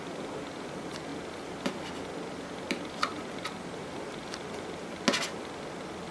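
Scissors snipping through a soft jelly stress ball: a few faint, scattered clicks of the blades closing, with a slightly longer snip about four and a half seconds in.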